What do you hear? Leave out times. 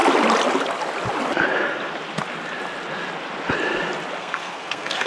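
Shallow river running over stones: a steady rush of moving water with faint scattered ticks.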